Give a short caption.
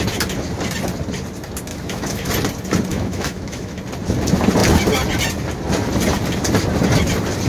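Strong wind gusting against a pop-up camper's canvas walls, heard from inside, surging and easing, with sharp slaps and knocks as the camper is buffeted.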